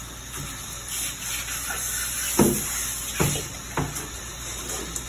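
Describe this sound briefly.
Handheld shower sprayer running water over a wet cat in a bathing tub, with a few dull knocks.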